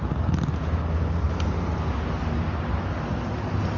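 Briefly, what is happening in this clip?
Street traffic noise heard while cycling along a city road.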